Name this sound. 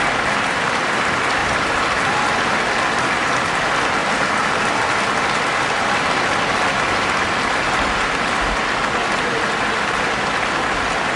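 audience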